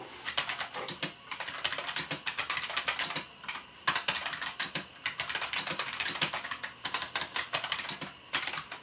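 Fast typing on a bolt-modded IBM Model M Space Saving Keyboard, its buckling-spring keys clicking in quick runs broken by a few short pauses.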